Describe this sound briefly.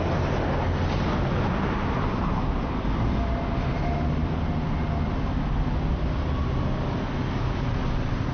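Road traffic: cars driving past on a busy city street.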